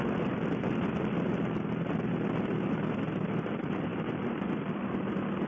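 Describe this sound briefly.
Suzuki Boulevard M50's V-twin engine running steadily at highway cruising speed, heard from the rider's seat under a heavy rush of wind on the microphone.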